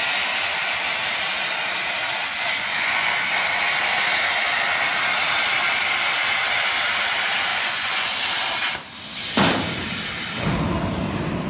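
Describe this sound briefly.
CAMEL CA-1530 CNC plasma cutting machine's torch.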